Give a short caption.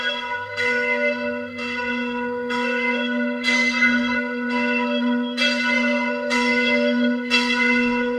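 A single church bell swinging and ringing on its own.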